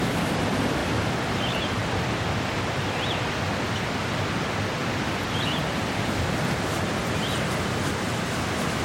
Walking around Nimrod Dam. I walk from the parking lot to the center of the dam and peer over the outflow side. Then I walk over to the inflow side of the dam and finally I walk off of the dam and sit on a bench on the outflow side of the dam. A C-130 makes a low pass early in the recording.